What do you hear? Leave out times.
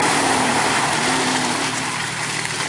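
2012 Jeep Wrangler JK's 3.6-litre V6 running as it drives through mud, with short rises in revs.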